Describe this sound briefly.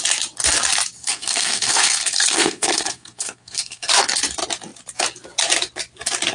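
Foil wrapper of a Panini Select UFC trading-card pack being torn open and crinkled by hand.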